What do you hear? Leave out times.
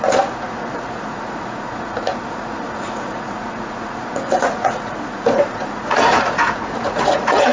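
Kitchen clatter.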